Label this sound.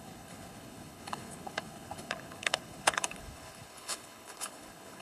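clicks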